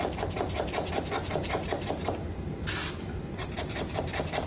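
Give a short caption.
A safety razor blade shaving the compressed-paper tip of a blending stump into a cone.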